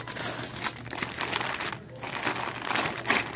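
Clear plastic bags crinkling as they are handled and pushed into a fabric backpack, in irregular bursts with a short pause about one and a half seconds in.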